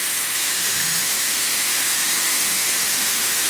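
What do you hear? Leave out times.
Fountain jet splashing into its basin.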